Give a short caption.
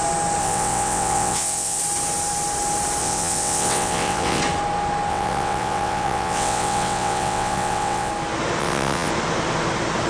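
Pneumatic doors of a Nose Electric Railway 5100 series commuter car closing: long hisses of air from the door engines over the steady running noise of the stopped train.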